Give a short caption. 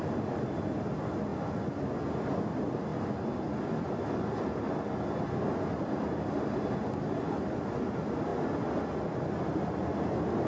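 Steady rumbling ambience on the car deck of the ferry M/V Hyak.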